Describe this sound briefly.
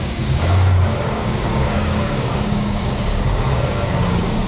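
A low, steady engine-like drone that swells and fades slightly, over a continuous noisy background.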